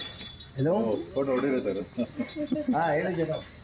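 People's voices talking close by, with a light, high jingling of small bells running underneath and a single sharp click about two and a half seconds in.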